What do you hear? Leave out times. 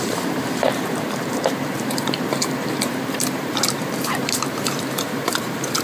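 A Labrador–Rottweiler mix dog chewing gum, its jaws and mouth making irregular short clicks and smacks.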